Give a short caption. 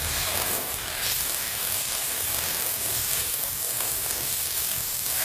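Oxy-fuel cutting torch hissing steadily as it cuts a chamfer into the steel end of a truck rear axle housing.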